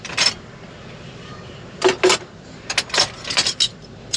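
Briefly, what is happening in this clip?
Metal cutlery being dried by hand and put away, clinking and jangling in short clusters of sharp chinks with quiet pauses between them.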